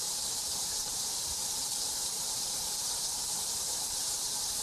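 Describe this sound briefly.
Steady rushing of water running through drain piping.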